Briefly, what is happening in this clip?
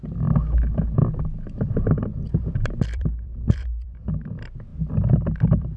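Handling noise on a kayak: irregular knocks and rumbling against the hull.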